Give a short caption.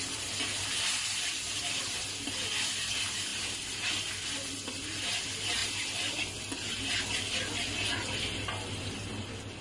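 Tomato and chili sauce sizzling in a wok.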